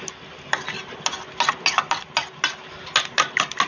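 Raw eggs being beaten with a metal utensil in a stainless steel bowl, the utensil clicking against the bowl's side about four times a second, after a short pause just after the start.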